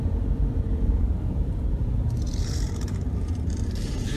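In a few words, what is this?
car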